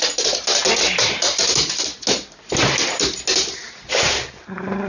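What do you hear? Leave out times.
Small dog playing with a plush toy on a wooden floor: runs of quick clicks and taps from its claws and teeth.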